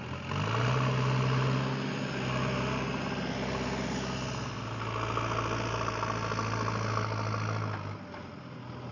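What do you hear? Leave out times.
JCB backhoe loader's diesel engine running and revving up and down as it digs and loads soil, with two sharp knocks along the way. The engine sound changes abruptly a few times.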